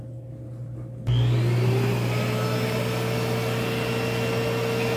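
Pet grooming vacuum switching on about a second in: its motor whine rises in pitch as it spins up, then runs steadily.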